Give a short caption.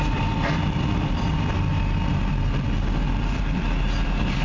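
All-weather lifeboat's engines running steadily under way, a constant low rumble with a faint steady whine over it.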